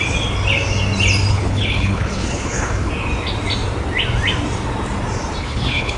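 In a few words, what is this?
songbird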